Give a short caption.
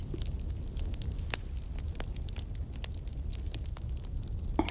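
Campfire crackling: irregular sharp pops and snaps over a steady low rumble.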